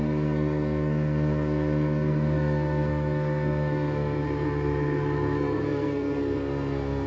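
The engine of a small open longboat running steadily under way, holding an even pitch.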